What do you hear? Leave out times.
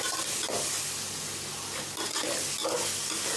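Sliced onions, tomatoes and green chillies frying in oil in an aluminium pot: the onion-tomato masala base for chicken biryani. A steady sizzle runs throughout.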